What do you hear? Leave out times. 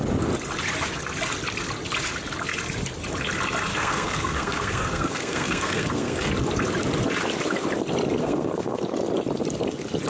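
Water running from an outdoor tap and splashing onto fish in a large metal tray as hands wash them under the flow.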